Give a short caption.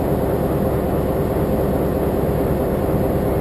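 Diesel locomotive engine idling, a steady low hum with several held tones that does not change.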